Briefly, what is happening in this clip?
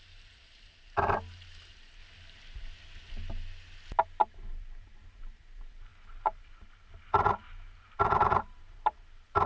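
A flock of gulls calling over choppy sea: many short cries, singly or in quick runs.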